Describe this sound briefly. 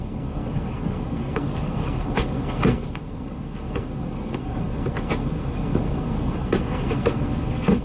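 A cat biting and tearing at the edge of a cardboard box.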